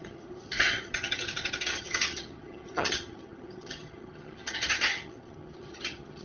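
Glass marbles clattering and rattling down a plastic marble run toy, in several spells of rapid clicking with short pauses between.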